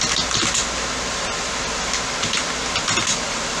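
Computer keyboard keys clicking in short runs of typing: a quick cluster of keystrokes in the first second and a few more about three seconds in.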